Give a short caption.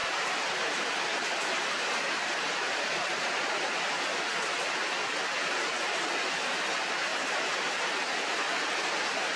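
Steady, even rushing of water, unchanged throughout, with no other sound standing out.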